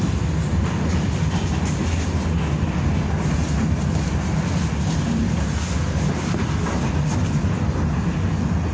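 BKM-62103 tram running at speed, heard from inside the passenger cabin: a steady low rumble of wheels and running gear on the rails, with faint scattered clicks.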